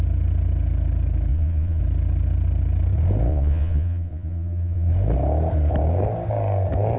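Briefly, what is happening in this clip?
1993 Porsche 968's 3.0-litre four-cylinder engine at the tailpipe, catching on a cold start and settling into a steady fast idle.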